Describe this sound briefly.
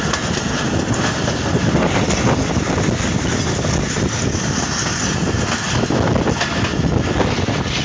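Passenger train running along the track, heard from an open coach window: a loud, steady rush of wheel and track noise.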